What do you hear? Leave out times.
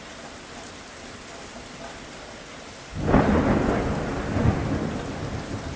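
Thunderstorm.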